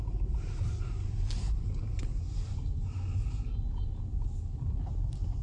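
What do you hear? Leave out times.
Low, steady rumble of a car driving, heard from inside its cabin as it pulls out onto the road. The car runs smoothly and quietly ("êm").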